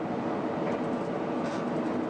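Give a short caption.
Queensland Rail Electric Tilt Train heard from the driver's cab while running at speed: a steady running rumble under a constant hum of several held tones, with a few faint clicks.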